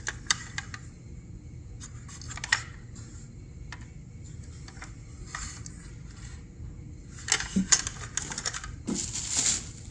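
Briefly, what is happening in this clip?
Hands handling packaging: paper and plastic rustling and crinkling.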